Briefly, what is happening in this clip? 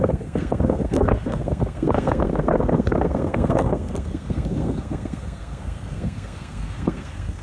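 A truck or heavy-machine engine running.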